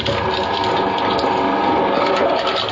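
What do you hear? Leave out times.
Twin-shaft shredder running, its toothed blades crunching and tearing aluminium drink cans over the steady hum of its drive. Short sharp clicks and knocks from the cans breaking come and go throughout.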